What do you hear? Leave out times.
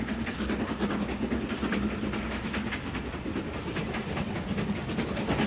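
Steam locomotive hauling a passenger train, its chuffing exhaust beating in a fast, even rhythm with the clatter of the coaches' wheels over the rail joints.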